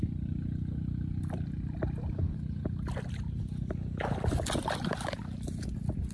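A wet cast net being hauled out of muddy water and heaped on the bank: rustling mesh with dripping and splashing, loudest about four and a half seconds in and again briefly near the end, over a steady low hum.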